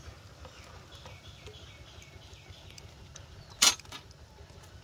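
Outdoor background with a steady low rumble and a run of faint high chirps, broken about four seconds in by a single sharp clack, the loudest sound.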